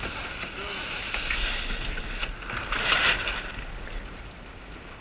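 Water rushing and splashing along the hull of a Lightning sailboat under way, with wind on the microphone. The rush swells to a louder surge of spray about two and a half seconds in.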